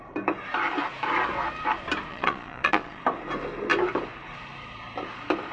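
Metal slotted spoon scraping chopped tomatoes off a plate into a steel pot, then stirring them into frying onions, with irregular clinks and knocks of the spoon against the pot's sides and a soft sizzle.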